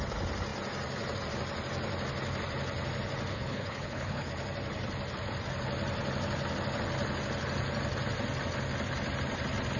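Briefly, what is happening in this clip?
1950 Chevrolet 3100 pickup's inline-six engine idling steadily, heard close up under the open hood.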